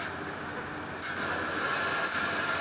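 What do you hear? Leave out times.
Automatic duck-down filling machines running: a steady mechanical hum with irregular short hisses of compressed air blowing down through the filling nozzles.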